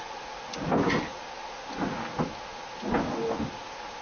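Steel parts of a cast-iron bench plane handled during disassembly: a sharp click, then a few light knocks and scrapes as the iron and chip breaker are lifted out of the plane body.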